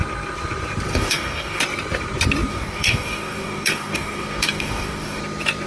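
Metal blade of a long-handled double-bladed weeding hoe scraping through grass and stony ground, giving sharp, irregular clinks: about seven, starting about a second in.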